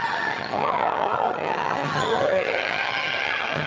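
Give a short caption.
Volleyball rally: sharp smacks of the ball being served and played, under players and spectators calling and shouting, echoing in a gymnasium.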